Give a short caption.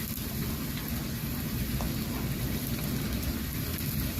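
Soy-glazed pomfret on bamboo skewers grilling over wood embers, giving a faint, steady sizzle with a few small crackles.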